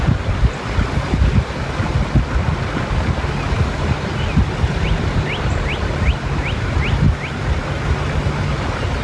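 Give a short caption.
River water running over rocks, a steady rushing hiss.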